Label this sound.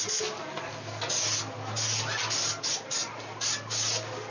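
spray can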